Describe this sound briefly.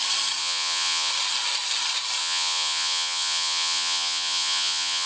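860-watt angle grinder with a foam-backed sanding pad running at full speed and pressed onto a wooden board to sand it: a steady motor whine over the hiss of abrasive on wood, its pitch wavering slightly with the pressure.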